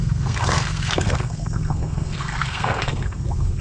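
Water splashing and sloshing in a shallow muddy pond, in short irregular bursts, over a steady low hum.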